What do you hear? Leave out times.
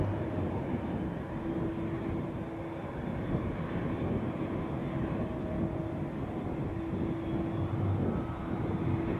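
Twin-engine jet airliner taxiing slowly, its turbofan engines running with a steady rushing hum and a held low whine. The sound starts abruptly.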